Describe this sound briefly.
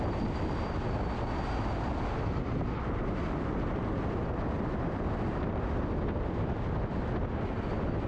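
Steady wind rush buffeting the microphone of a riding camera, mixed with road and traffic noise. A faint high whine comes and goes.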